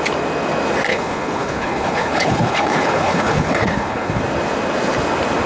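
Low rumble of approaching GE diesel locomotives, a three-unit BNSF light engine consist, under steady wind noise on the microphone, with a few faint clicks.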